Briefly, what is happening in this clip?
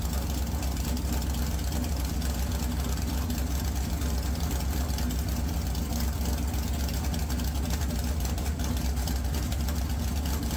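347 stroker small-block Ford V8 on a cold start, running through open long-tube headers.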